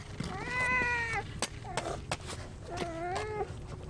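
A cat mewing: two drawn-out calls about two seconds apart, each rising at the start, held, then falling away, with three sharp clicks in between.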